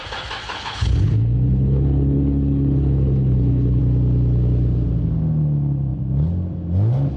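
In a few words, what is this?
car engine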